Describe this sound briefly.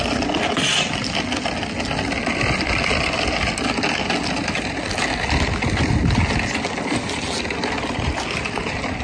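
Outdoor background noise while walking.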